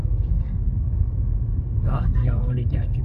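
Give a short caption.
Steady low road and engine rumble heard from inside the cabin of a moving car, with people talking at intervals over it.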